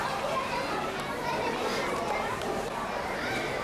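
A roomful of schoolchildren chattering at once: a steady hubbub of overlapping voices with no single speaker standing out.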